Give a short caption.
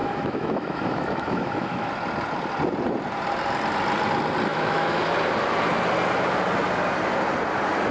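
Articulated diesel city bus pulling away and driving past.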